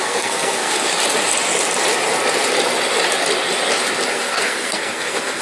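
G-gauge model train with green passenger coaches running past on the track: a steady rolling rumble of wheels on rail, a little louder as it goes by close, with a single sharp click about four and a half seconds in.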